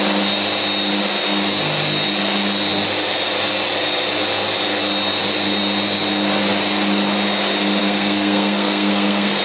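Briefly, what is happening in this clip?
Festool Rotex RO 125 dual-action sander running in random-orbit mode with 180-grit paper, sanding a block of purpleheart, while a dust extractor draws through the hose. There is a steady high whine over the sanding rush, with a lower hum that comes and goes as the pad works the wood.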